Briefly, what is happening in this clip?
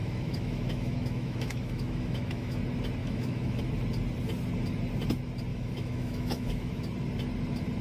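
Vehicle engine idling, a steady low hum.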